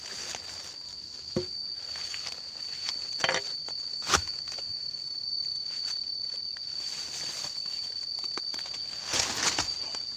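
Footsteps and rustling through undergrowth on a rocky forest path, with scattered sharp knocks and a cluster of steps near the end. Behind them, insects keep up one steady high-pitched drone.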